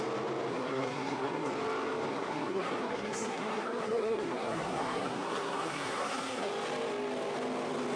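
A pack of stock cars racing, several engines running hard at once with their overlapping pitches shifting up and down as the cars go through the turns.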